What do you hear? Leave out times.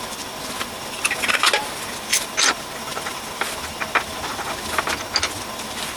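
Light metallic clicks and clinks of small engine parts being handled: a scattered run of sharp taps at uneven intervals.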